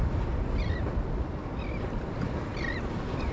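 Wind on the microphone and water around a fishing kayak on open water: a steady low rumble. A sharp click right at the start, and a few faint short high chirps about once a second.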